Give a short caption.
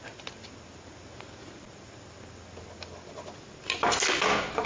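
Workbench handling noise from a cherry burl pen blank, a pencil and a tape measure.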